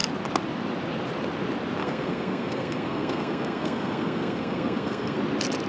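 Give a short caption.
Steady rushing of a river flowing over a stony bed.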